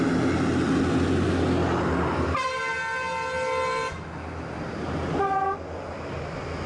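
A truck's engine and tyres as it drives past. About two and a half seconds in, a vehicle horn sounds for about a second and a half, followed by two short, lower-pitched honks near the end as more vehicles come by.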